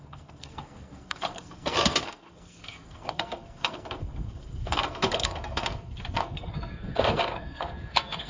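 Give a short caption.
Aluminium ladder being handled and set up: repeated sharp metallic clanks, knocks and rattles of the rails and rungs.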